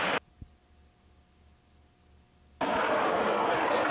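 Skateboard wheels rolling on concrete, a steady rush that cuts off about half a second in. Near silence with a faint steady hum follows, and the rolling starts again near three seconds in.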